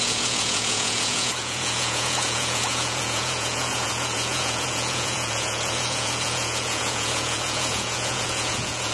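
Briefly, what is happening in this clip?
Engine running steadily to power the hydraulics of a truck crane's clamshell grab, a constant low drone.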